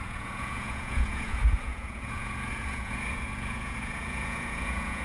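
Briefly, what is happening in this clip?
Suzuki V-Strom 650's V-twin engine running at riding speed on a sandy dirt trail, mixed with steady wind noise on the microphone.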